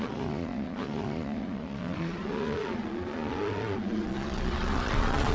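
Car engine revving up and down several times, its pitch rising and falling, then holding steadier while a rushing noise builds near the end.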